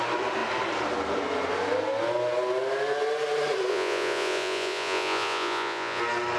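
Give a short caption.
MotoGP racing motorcycles, Suzuki GSX-RR inline-fours among them, running hard past the track.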